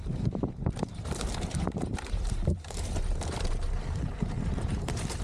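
Electric unicycle tyre rolling over a rough, stony dirt trail, with irregular knocks and crunches, under heavy wind rumble on the microphone.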